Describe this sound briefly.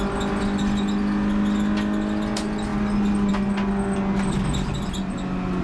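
Renault Clio 182's 2.0-litre four-cylinder engine racing at high revs, heard from inside the stripped race car's cabin.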